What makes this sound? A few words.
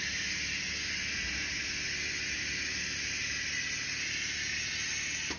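compressed air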